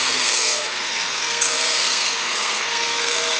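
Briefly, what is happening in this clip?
Electric angle grinder running steadily, its abrasive disc grinding the edge of a steel knife blade cut from a plough disc: a steady motor whine over a dense grinding hiss.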